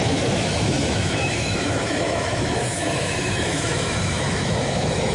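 A loaded container freight train's wagons rolling past close by at speed, a steady rumble and rattle of wheels on the rails.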